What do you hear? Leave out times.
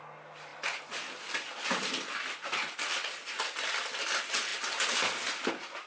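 A shopping bag rustling and crinkling as groceries are rummaged out of it.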